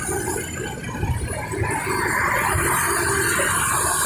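Rain falling on a wet street: a steady hiss that grows louder from about halfway through.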